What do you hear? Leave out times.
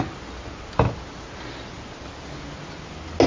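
Metal and plastic parts of an Elite Turbo Muin bike trainer being handled and set down on a wooden workbench.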